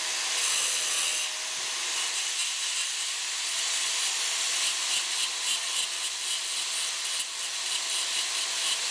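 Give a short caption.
Cordless DeWalt angle grinder grinding a V-groove along a crack in a cast iron exhaust manifold, its motor whine dipping as the disc bites.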